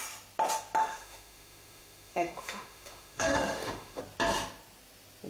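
A utensil knocking and scraping against a frying pan as rice is scraped out onto a plate: three quick clinks in the first second, one with a short metallic ring, then several longer scrapes, the loudest a little past the middle.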